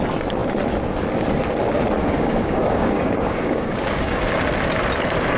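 A man sprinting over gravel and through dry grass and brush: running footsteps and rustling heard as a steady noise.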